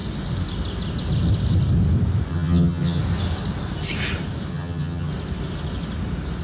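Small birds chirping faintly over a steady, uneven low rumble of outdoor noise, with a brief rustle about four seconds in.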